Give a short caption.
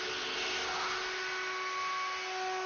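Router-table motor running while a drill-spun wooden arrow-shaft blank is fed through a jig against the router bit, the cutting making a high whine that rises and falls in pitch.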